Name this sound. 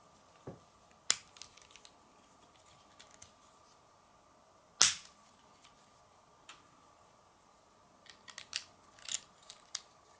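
plastic construction toy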